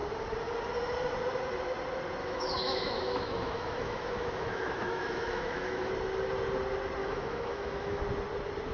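Electric indoor go-kart driving at speed: a steady electric-motor whine in two close tones over rushing tyre and air noise, with a short high squeal falling in pitch about three seconds in.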